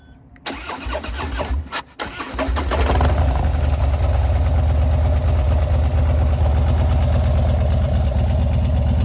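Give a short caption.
Harley-Davidson Dyna FXDB's 103 cubic inch V-twin, with an aftermarket Bassani exhaust, being started.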